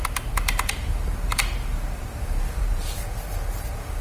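Computer keyboard typing: a quick run of key clicks in the first second and one more click a little later, then a low steady room hum.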